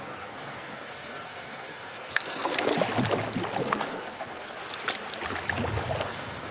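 River water splashing and lapping around a kayak. It grows louder for about two seconds starting about two seconds in, and a few light clicks come through the water noise.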